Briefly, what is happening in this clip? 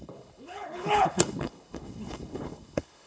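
Sharp pops fire irregularly, about eight of them, from paintball markers being shot at close range.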